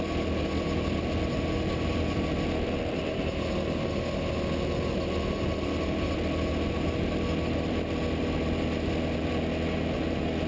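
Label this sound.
go-kart engine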